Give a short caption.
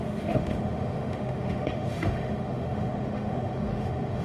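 A few sharp taps and knocks from hands working in a glass mixing bowl of powdered sugar and icing.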